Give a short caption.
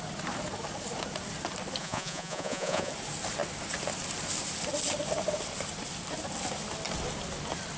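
Cameroon sheep feeding on dry hay: the hay rustles and crackles in many small irregular clicks as they pull at it and chew.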